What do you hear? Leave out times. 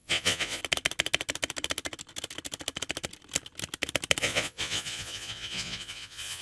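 Fast typing on a 60% mechanical keyboard, miked up close: a quick, dense clatter of keystrokes on HyperX Red linear switches under double-shot PBT keycaps.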